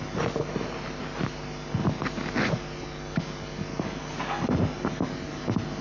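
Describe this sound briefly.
Steady electrical hum of a room's sound system, with scattered soft knocks and shuffles.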